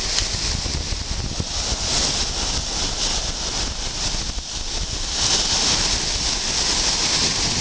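Sea waves surging and breaking in foam against coastal rocks, with strong wind buffeting the microphone in a loud, continuous rumble.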